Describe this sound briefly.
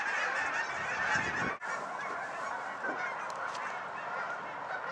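A large flock of geese honking continuously, many birds calling over one another in a dense chorus.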